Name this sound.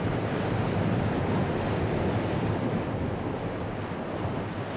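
ocean waves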